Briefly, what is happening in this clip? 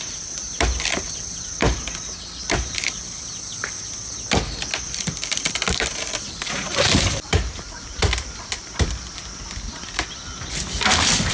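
Machete chopping the branches of a moringa (drumstick) tree: an irregular series of sharp blows into the wood, now single, now in quick clusters.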